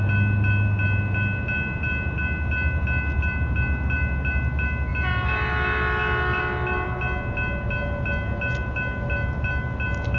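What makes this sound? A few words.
crossing bell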